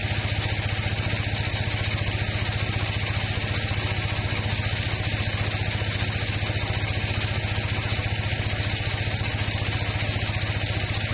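Large vertical band sawmill running steadily: a constant low hum from its drive with a steady hiss from the band blade over it.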